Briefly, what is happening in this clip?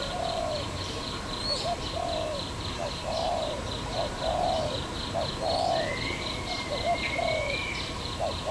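A dove cooing.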